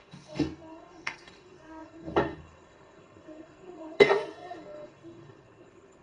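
Steel kitchen bowls and utensils clinking and knocking against each other as ingredients are handled: five or so short, separate clinks, the loudest a little past the middle.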